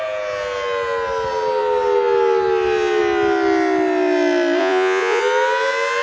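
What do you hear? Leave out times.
Federal Signal Thunderbolt 1000T tornado siren sounding its two-tone chord for a monthly test.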